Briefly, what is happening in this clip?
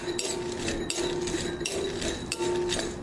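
A steel spoon scraping and clinking against a small kadai as ingredients are stirred.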